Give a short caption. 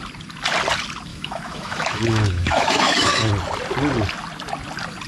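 Water splashing and trickling in several separate splashes.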